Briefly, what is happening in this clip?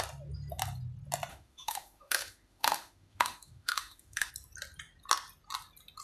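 Close-up crunching of raw, uncooked rice grains being chewed.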